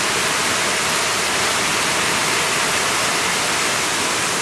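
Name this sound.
stream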